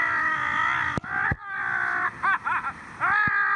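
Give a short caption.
A man yelling in long, held cries as he rides an inflatable ring down an enclosed water-slide tube.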